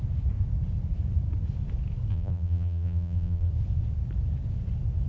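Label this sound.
whisper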